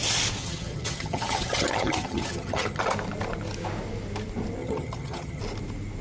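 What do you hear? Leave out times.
Plastic packaging rustling as it is handled.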